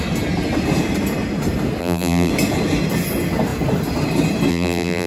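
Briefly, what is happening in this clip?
Empty flatcars of a freight train rolling past on steel wheels, clattering over the rails and the road crossing.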